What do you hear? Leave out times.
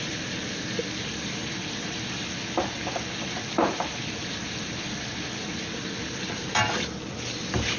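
Chopped bacon frying in a wok with a steady sizzle.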